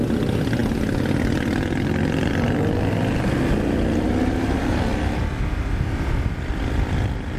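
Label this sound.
motorcycle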